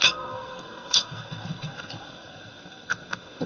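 Two sharp clacks about a second apart, followed by a few lighter clicks and taps, as a plastic craft hole punch is lifted, moved and set down on a cutting mat.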